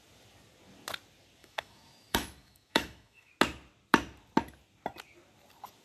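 Heavy cleaver chopping mutton ribs on a wooden log chopping block: a run of about eight sharp chops, roughly one every half second, the heaviest in the middle.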